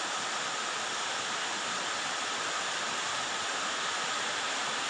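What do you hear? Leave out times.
Heavy rain pouring down steadily onto a paved road, a dense, even hiss that holds the same level throughout.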